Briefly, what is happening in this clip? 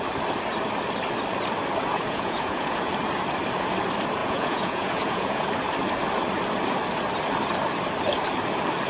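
Forest stream flowing steadily, a continuous rush of water, with a few faint, brief high bird chirps.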